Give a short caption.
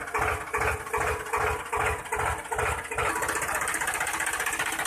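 Mini toy tractor's engine sound.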